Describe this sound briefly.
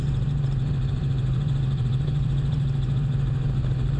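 Helicopter in flight, climbing: the rotor and engine drone heard from inside the cabin, a steady low hum at an even level.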